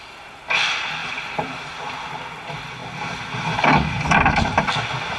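Ice hockey skate blades scraping hard on the ice close to the goal, with a sharp scrape about a second in. About four seconds in comes a quick flurry of loud knocks and clatter from sticks, skates and the puck in a scramble at the net.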